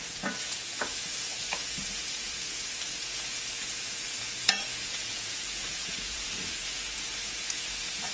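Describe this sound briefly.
Diced onions, bell pepper and portobello mushrooms sizzling in butter in a frying pan, stirred with a wooden slotted spatula that knocks against the pan now and then.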